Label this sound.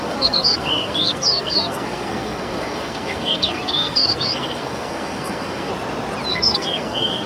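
bird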